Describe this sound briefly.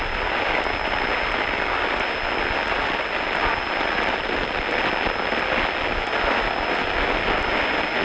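Steady engine and propeller noise of a light single-engine airplane in flight, heard from inside the cockpit as an even hiss with no distinct beat.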